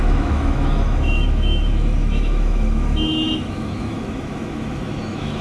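Urban traffic noise with a few short car-horn toots, over a deep rumble that falls away a little past halfway.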